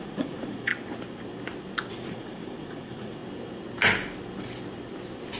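Someone eating with a metal fork: soft chewing with a few light fork clicks, and one sharp metal clink about three and a half seconds in, then a fainter one a second and a half later.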